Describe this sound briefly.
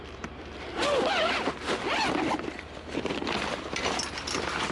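Folded pop-up canopy in its fabric carry bag being handled: the bag and cover rustle, with small clicks and knocks throughout.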